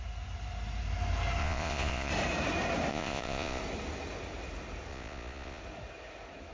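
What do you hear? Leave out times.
Class 92 electric locomotive passing alone.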